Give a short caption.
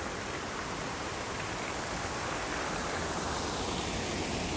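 Pond outlet waterfall running high after heavy rain.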